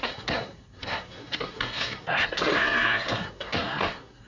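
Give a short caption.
A scuffle between two men: irregular thuds and knocks of blows and bodies hitting things, with scraping and shuffling in between.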